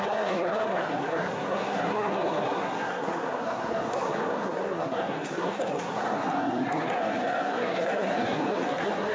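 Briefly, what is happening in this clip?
Table tennis balls clicking off bats and tables in quick irregular succession, several rallies going on at once, over background voices.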